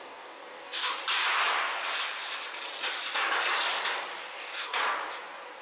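Thin sheet metal rattling and scraping against a sheet-metal bending and locking machine as the sheet is handled and lifted off, in four loud spells of under a second each.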